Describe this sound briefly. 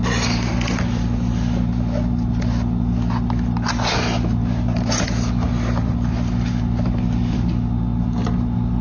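Cardboard shipping box being opened by hand: flaps pulled apart and cardboard scraping and rustling against the boxed laptop as it slides out, with a few sharp taps and knocks. A steady low hum runs underneath.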